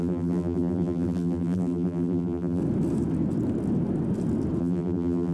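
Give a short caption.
Steady cabin noise inside a Boeing 787 airliner in flight: an even, unbroken rush of engine and airflow noise, heaviest in the low range.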